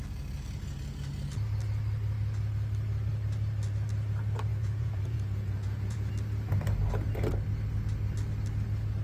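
Steady low mechanical hum that steps up a little about a second in, with a few clicks and knocks as the diesel fuel nozzle is handled near the middle.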